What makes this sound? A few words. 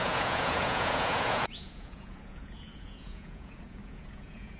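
waterfall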